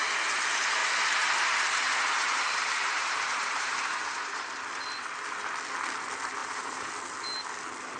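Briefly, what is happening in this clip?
Thin blini batter sizzling as it is ladled into a hot frying pan.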